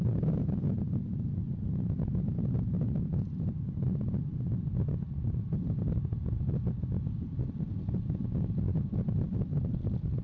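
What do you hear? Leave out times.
Loud wind buffeting on a motorcycle-mounted camera's microphone at road speed, over the motorcycle's engine running underneath.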